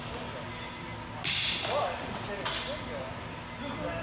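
Single sticks striking during sparring: one sharp crack about one and a half seconds in, then a second, fainter crack just over a second later.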